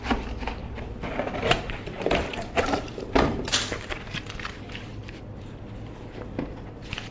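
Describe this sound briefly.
Cardboard being torn and crumpled by hand and stuffed down into a plant pot to wedge an artificial tree so it stops wobbling: a run of irregular crinkles, rips and scrapes.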